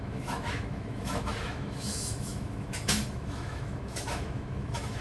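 Kitchen knife slicing tomatoes on a cutting board: short, irregular knocks of the blade striking the board, over a steady low hum.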